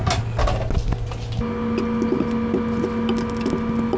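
An oven door being swung shut, with clicks and a solid knock about a second in. Then butter sizzling and crackling in a frying pan as a silicone spatula moves it about, with many small ticks over a steady hum.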